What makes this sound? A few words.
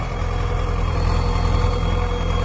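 backhoe loader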